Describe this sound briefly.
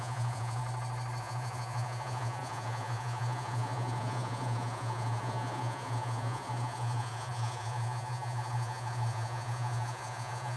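Taig mini lathe running at a steady speed: its motor and belt-driven 5C spindle give a constant low hum with a steady higher whine above it, while the cutting tool is fed slowly into the spinning workpiece.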